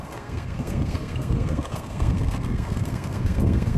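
Wind blowing on the camera microphone while running into a headwind: a loud, uneven low rumble.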